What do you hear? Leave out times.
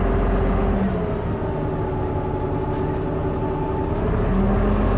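MCW Metrobus double-decker's diesel engine and transmission heard from the upper deck while the bus is under way, running steadily with its pitch falling and rising several times as it changes speed and gear.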